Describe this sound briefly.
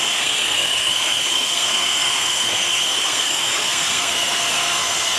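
Multiquip MP3 14-inch masonry wet saw running steadily at its constant speed, blade spinning free with no cut under way: a constant high whine over a steady rushing hum.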